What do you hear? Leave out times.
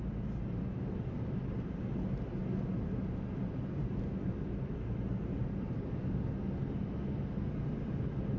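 A car driving at a steady cruising speed: a low, even rumble of engine and tyres on the road that holds the same pitch and level throughout.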